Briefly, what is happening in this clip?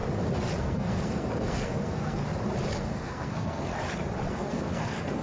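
Wind buffeting the microphone over the steady wash of shallow surf, with faint irregular ticks.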